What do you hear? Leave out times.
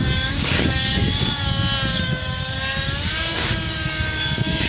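Nitro (glow-fuel) engine and rotor of a TSA Infusion 600N Pro RC helicopter in flight overhead. Its pitch keeps sliding up and down as it flies about.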